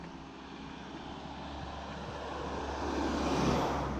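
A van drives past close by on the road. Its engine and tyre noise builds steadily as it approaches, is loudest about three and a half seconds in as it passes, then fades as it goes away.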